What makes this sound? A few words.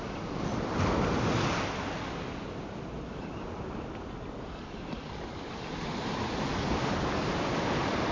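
ocean surf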